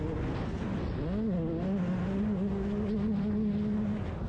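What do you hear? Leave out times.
Yamaha YZ125 two-stroke single-cylinder motocross engine at race pace, revving hard. Its pitch repeatedly climbs, breaks and drops with throttle and gear changes.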